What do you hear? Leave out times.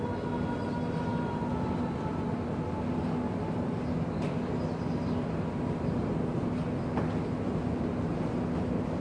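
A steady rumbling noise with a low hum through it, holding level throughout, with a couple of faint clicks.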